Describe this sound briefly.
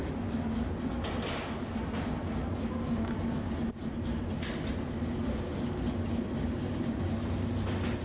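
Factory machinery, including a nougat-cutting machine, running with a steady low hum and rattling clatter.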